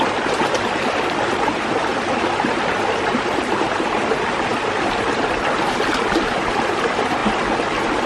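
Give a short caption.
Shallow rocky forest stream flowing steadily, a constant watery rush.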